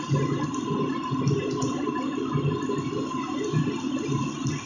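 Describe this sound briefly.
Coated pomfret sizzling in hot oil in a flat frying pan as the fish are laid in: a steady frying hiss with a few small crackles.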